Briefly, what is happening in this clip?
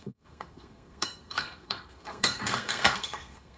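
Cutlery and dishes clinking at a meal table: spoons and forks tapping and scraping on ceramic plates and bowls in scattered short clinks.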